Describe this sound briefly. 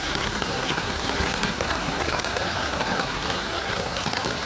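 Heavy rain falling: a steady, dense hiss of rain with many small ticks of drops hitting surfaces.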